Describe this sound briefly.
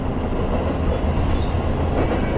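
Cabin sound of a KiHa E130-series diesel railcar running: a steady low drone from the diesel engine and running gear.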